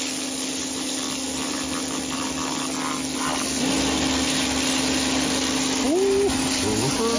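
Kärcher K2 electric pressure washer running, its pump motor humming steadily under the hiss of the water jet blasting moss and grime off a concrete block wall. Near the end a man's voice gives two short rising calls over it.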